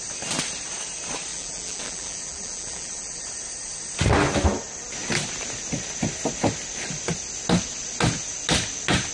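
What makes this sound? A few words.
wood chopping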